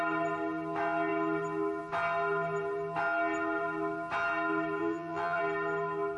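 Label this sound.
church bell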